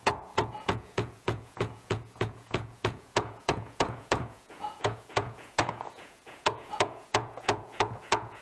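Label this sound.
hammer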